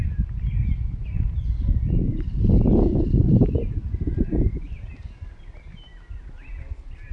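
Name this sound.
birds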